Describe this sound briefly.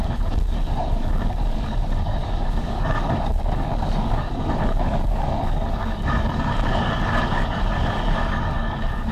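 Loud wind buffeting a camera microphone on a windsurf rig sailing fast, mixed with water rushing and slapping under the board over choppy water.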